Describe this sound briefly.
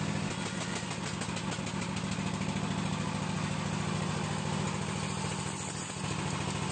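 Vertical band sawmill running steadily, its motor humming low under the hiss of the blade as a short log is pushed through it, with small changes in the sound as the cut goes on.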